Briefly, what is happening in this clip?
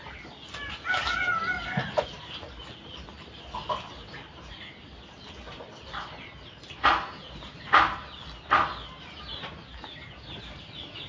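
Close-up eating sounds: fingers working rice and curry on a plate and wet chewing, with sharp smacks and clicks.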